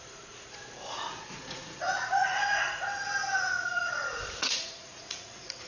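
A rooster crowing once: one long call that rises in, holds and falls away at the end. About four and a half seconds in there is a sharp click.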